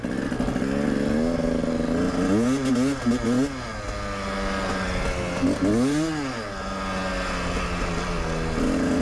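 Motorcycle engine revving in a series of quick up-and-down blips, then one longer rise and fall of pitch about six seconds in.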